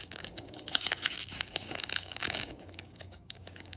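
Foil wrapper of a Yu-Gi-Oh booster pack crinkling and tearing as fingers work at its top to open it, with crackles thickest through the middle.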